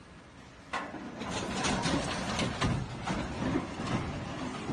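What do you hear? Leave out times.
A steel truss bridge collapsing under an overloaded truck carrying an excavator.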